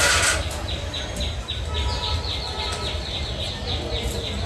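A bird calling a rapid, even series of short, high chirps for about four seconds, over a steady low rumble. A brief burst of noise comes just before the chirps begin.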